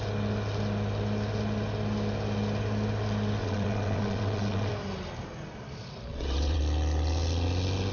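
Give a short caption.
Caterpillar D6R XL crawler bulldozer's diesel engine running steadily under load as it pushes earth.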